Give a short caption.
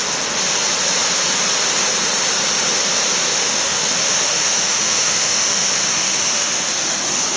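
Small woodland waterfall cascading over rock slabs into a pool: a steady rush of falling water.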